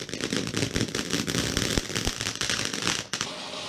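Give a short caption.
Ground fountain firework spraying sparks with a dense, rapid crackle of small pops.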